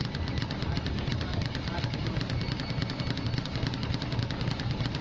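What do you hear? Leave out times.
Speed bag being punched nonstop.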